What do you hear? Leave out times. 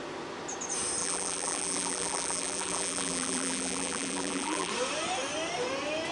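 Electric train pulling away: a high steady whine from the traction equipment switches on.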